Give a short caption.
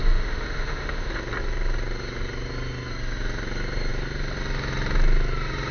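Avant 218 compact loader's engine running steadily, its pitch wavering up and down as the loader drives and works its bucket.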